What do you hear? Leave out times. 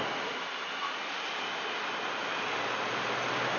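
Los Angeles Metro light rail train running over an elevated curved viaduct, its wheels clacking on the rails with a thin steady squeal, over the noise of street traffic.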